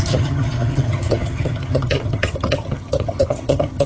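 Wire whisk beating a batter in a plastic bowl, its tines making rapid, irregular light clicks against the bowl, faint. A low rumble underneath fades out about halfway.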